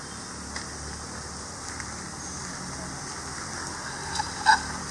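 Outdoor garden background: a steady hiss with insects chirping faintly in short high notes, and a brief sharp sound near the end.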